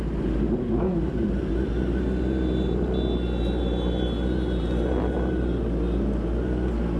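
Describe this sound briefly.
Kawasaki ZX-10R inline-four with an aftermarket exhaust, heard from the rider's seat.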